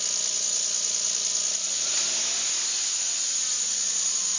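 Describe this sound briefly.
Lexus IS300's 3.0-litre 2JZ-GE inline-six idling steadily on a cold start.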